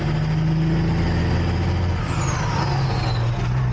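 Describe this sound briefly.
Semi-truck diesel engine heard from inside the cab, pulling through the gears. The engine note and a high whine climb together.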